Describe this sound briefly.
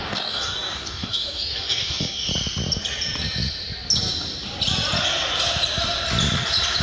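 Pickup basketball game on a hardwood gym floor: a basketball bouncing and thudding on the court amid players' and spectators' voices calling out, all echoing in the large gym.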